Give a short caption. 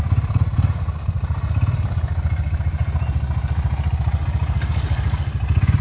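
ATV engine running hard in deep mud.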